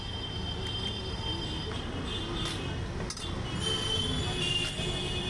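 Steel spoon scraping against a big steel cooking pot, giving high metallic squeals a second or so long, with a couple of sharp metal clinks near the middle, over steady street noise.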